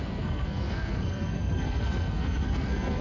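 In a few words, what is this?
freight train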